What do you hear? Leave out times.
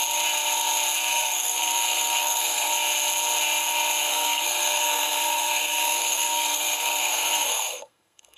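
Wood lathe switched on with a pen blank mounted, its motor spinning up with a rising whine.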